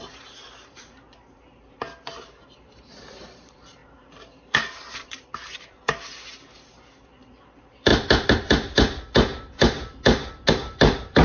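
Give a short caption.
A cake pan full of pound cake batter banged down on a countertop over and over to settle the batter: a few softer knocks.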